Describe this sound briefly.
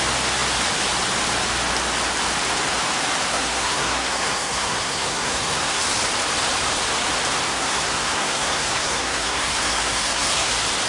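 Heavy tropical downpour: a steady, dense hiss of rain pouring onto a road and pavement.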